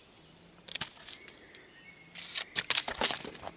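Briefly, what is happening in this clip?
Footsteps and rustling in dry grass and gravel, with scattered crackles and a few louder scuffs, while short high chirps repeat in the background.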